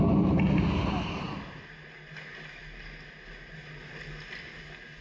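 Ice rink sound from a goal camera: loud rumbling noise with voices, which fades and drops away about one and a half seconds in, then a quieter steady hum with a few sharp clicks of play on the ice.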